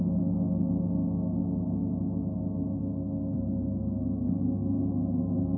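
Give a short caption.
Large planetary gongs (Sun, Full Moon and Earth gongs) sounding together in a continuous wash: a dense, sustained drone of many overlapping low tones that swells and shifts, with the deepest notes changing a few times.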